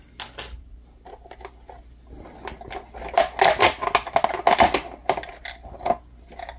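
Packaging being handled and opened by hand: rustling and crinkling with scattered clicks and knocks, busiest in the middle.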